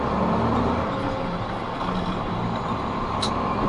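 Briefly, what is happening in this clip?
Truck cab interior while driving: steady engine and road noise.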